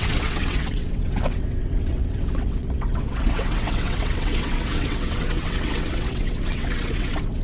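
Water trickling and splashing as soaked laundry is lifted out of a tub, dripping, and pushed into a compact washing machine, over a steady low machine hum.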